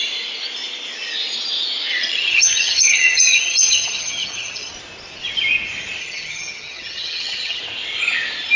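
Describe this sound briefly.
Several songbirds singing, a mix of short chirps and quick trilled phrases.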